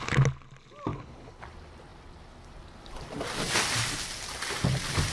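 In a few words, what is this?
water splash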